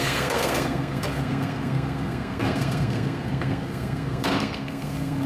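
A baking pan is slid out over a wire oven rack with a short scrape and clatter, followed a couple of seconds later by a lighter knock, then the oven door shutting with a sharp bang about four and a half seconds in.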